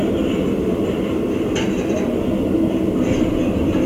Kirkby Stephen, UK - Wire Fence
Smardale Gill Nature Reserve. Sunday day wind blowing through a wire fence recorded with two Barcus Berry contact mics into SD MixPre 10T.
Part of a series of recordings for a sound mosaic of the Westmorland Dales for the Westmorland Dales Landscape Partnership.